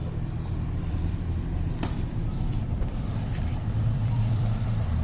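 Low, steady hum of an idling motor vehicle engine, with a couple of light clicks about two and three seconds in.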